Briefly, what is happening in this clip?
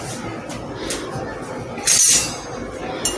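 Kitchenware being set down or handled: two short clattering knocks.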